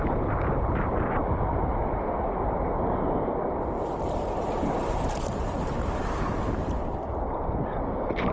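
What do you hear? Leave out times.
River whitewater rushing and churning right at the microphone, with splashing as the camera rides at water level through the rapid.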